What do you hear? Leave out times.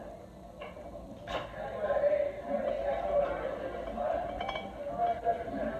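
Low, indistinct voices, with a few light clicks and knocks.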